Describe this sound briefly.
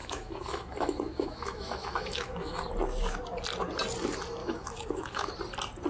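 Close-miked chewing and crunching of chicken gizzard curry with rice and salad: wet mouth sounds with many crisp crunches. A metal spoon clinks and scrapes on the steel plate between mouthfuls.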